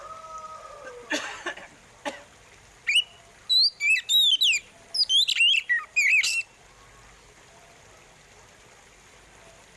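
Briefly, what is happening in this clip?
Male oriental magpie robin singing in two phrases of sharp, fast whistled notes that swoop up and down.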